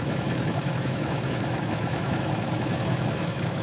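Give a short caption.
Mitsubishi 4G63T turbocharged DOHC 16-valve four-cylinder, fitted with HKS 272 camshafts, idling steadily, heard close over the open oil-filler hole.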